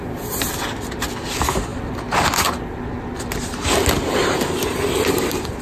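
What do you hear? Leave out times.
Pages of a spiral-bound paper sketchbook being handled and turned: a scattered series of short paper rustles and scrapes.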